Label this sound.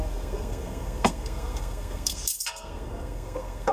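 ratchet wrench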